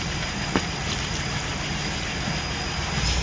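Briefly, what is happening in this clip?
Type 10 tank's V8 diesel engine running with a steady low rumble as the tank creeps forward.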